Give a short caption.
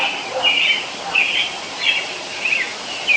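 Robin singing at dawn: a long run of short, high chirping phrases repeated one after another.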